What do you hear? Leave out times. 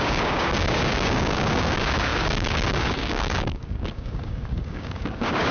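Wind buffeting the microphone of a camera on a wheeled dog-sled rig rolling fast behind a running dog team, mixed with the rig's road rumble.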